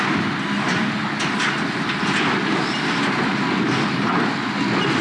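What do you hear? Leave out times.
Tracked hydraulic excavator engine running under load while its bucket presses into a steel shipping container, with repeated metallic clanks and creaks from the corrugated steel buckling.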